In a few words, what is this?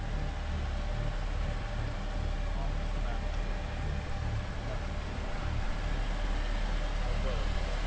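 car engine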